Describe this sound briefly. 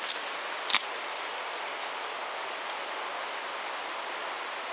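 Steady rush of river rapids, with a few light clicks.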